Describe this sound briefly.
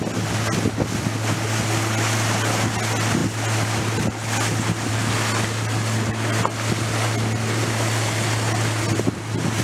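Motorboat engine running at a steady, unchanging pitch while the small open boat cruises, with water rushing along the hull and wind buffeting the microphone.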